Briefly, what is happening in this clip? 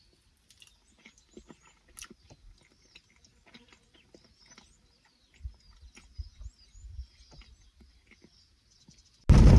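Loud rumble of a Toyota Hilux driving on a rough dirt track, heard from inside the cab.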